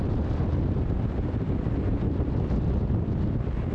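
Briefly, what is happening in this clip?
Steady wind buffeting the microphone aboard a ship at sea, a loud low rumble over the rush of choppy water.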